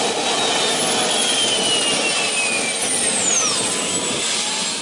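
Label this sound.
turbine motorcycle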